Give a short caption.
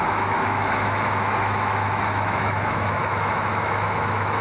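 Tugboat's diesel engine running steadily while towing a barge, a loud, even drone heard from inside the hull with a strong low hum.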